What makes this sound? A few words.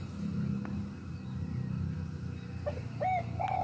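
dove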